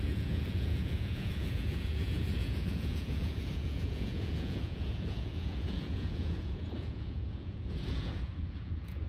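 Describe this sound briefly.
Cars of a CSX mixed-freight (manifest) train rolling past.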